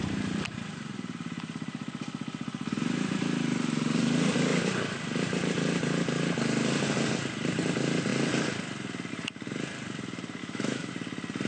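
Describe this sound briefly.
Quad bike engine revving up and down as the ATV is ridden over muddy dirt tracks, its pitch rising and falling with the throttle.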